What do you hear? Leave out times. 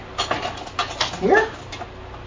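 A few light clicks and rustles of a small cable bundle being picked up and handled.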